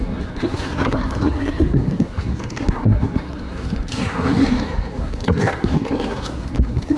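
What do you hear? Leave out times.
Kayak paddling: the paddle blades dip and splash in calm water in an uneven run of strokes, with water dripping and sloshing around the hull.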